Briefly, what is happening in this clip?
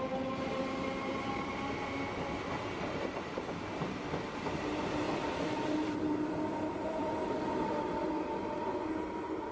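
Electric multiple-unit suburban train passing close by on the near track: a steady rumble of wheels on rail, with the motors' whines slowly rising in pitch.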